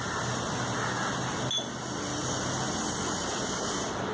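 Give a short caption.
Electric hand blender running steadily, puréeing cooked lentils and vegetables in a pressure cooker pan.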